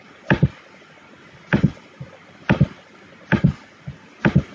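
Five sharp double clicks from a computer mouse and keyboard, about one a second, with quiet between them.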